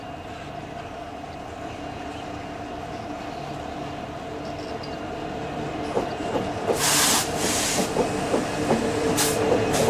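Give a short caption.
KAI CC 205 diesel-electric locomotives heading a coal train.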